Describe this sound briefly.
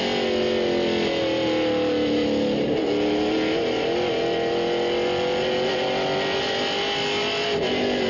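Limited Late Model stock car's V8 engine heard from inside the cockpit at racing speed. Its pitch climbs steadily along each straightaway.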